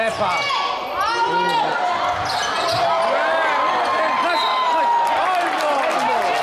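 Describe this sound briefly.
Basketball bouncing on a hardwood gym floor during live play, with many short sharp strikes and shouting voices echoing around a large sports hall.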